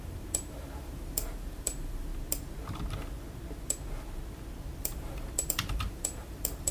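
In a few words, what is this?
computer keyboard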